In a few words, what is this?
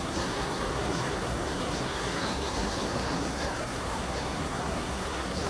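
birds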